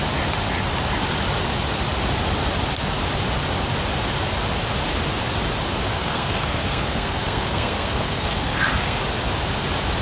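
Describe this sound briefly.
Steady high-pitched chirring of crickets on a warm evening, with a constant low background hiss beneath it.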